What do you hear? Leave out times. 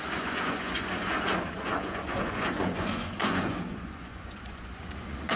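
Heavy earthmoving machine's diesel engine running under load, with a series of sharp metallic clanks and knocks.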